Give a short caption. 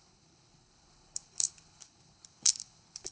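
Raw shrimp being peeled by hand: irregular sharp crackles and clicks of shells snapping off and cling film crinkling, over a faint low hum.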